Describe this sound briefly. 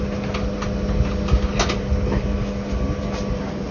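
Light clicks and taps from multimeter probes and a plastic wire-harness connector being handled against a TV mainboard.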